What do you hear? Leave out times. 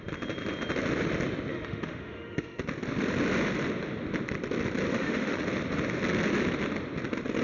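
Aerial fireworks display: a few separate sharp bangs.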